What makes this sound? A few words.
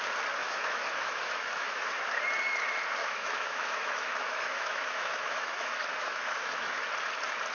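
applause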